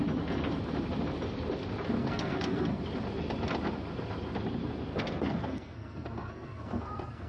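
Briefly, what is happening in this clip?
Narrow-gauge train running along the line, its wheels rattling and clicking over the rails with a steady low rumble.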